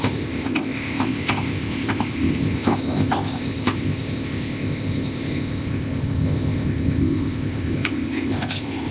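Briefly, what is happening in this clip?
Heavy diesel engine running steadily under load as a chain hooked to a backhoe bucket hauls a loaded trolley stuck in mud.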